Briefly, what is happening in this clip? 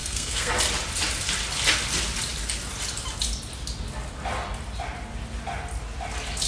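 Water running from a tap and splashing as something is washed by hand.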